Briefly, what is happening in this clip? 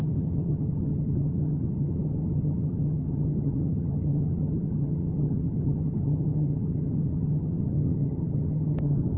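Jet airliner cabin noise in flight: the steady low rumble of engines and airflow heard at a window seat.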